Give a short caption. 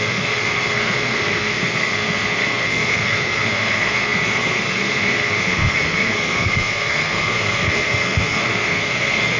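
Steady whirring hum and hiss of a ventilation fan running in a paint shop, with a constant high whine over it. A few faint soft thumps come and go.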